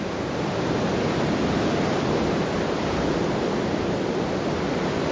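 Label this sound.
river rapids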